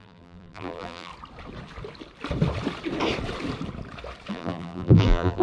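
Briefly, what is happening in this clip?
A hooked bass thrashing at the surface beside a small boat, throwing up repeated irregular splashes of water.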